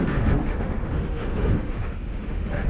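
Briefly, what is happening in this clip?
Wind buffeting the microphone of a handlebar camera on a mountain bike ridden fast down a rough dirt trail, with tyre rumble and many short knocks and rattles from the bike over bumps.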